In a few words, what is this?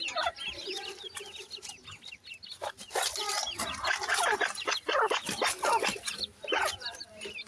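bird chicks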